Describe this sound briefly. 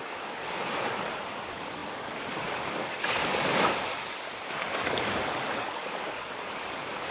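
Ocean surf breaking on a rocky shore: a continuous wash that swells and ebbs.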